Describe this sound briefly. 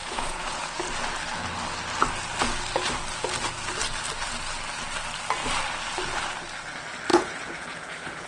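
Onion, shimeji mushrooms and chicken sizzling in hot oil in a cast-iron pot while being stirred with a wooden spatula.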